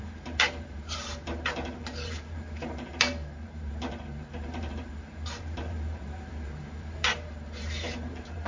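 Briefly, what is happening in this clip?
A steel spoon scraping and knocking against a metal pan at an irregular pace while stirring thick, creamy noodles, over a steady low hum.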